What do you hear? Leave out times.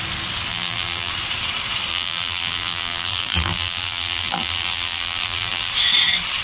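Bitter gourd, onion and tomato masala sizzling steadily in a non-stick wok as it fries down.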